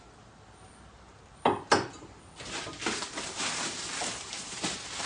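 Two sharp knocks about two seconds in, then continuous rustling and crinkling of paper and packaging as items are handled over an open cardboard box.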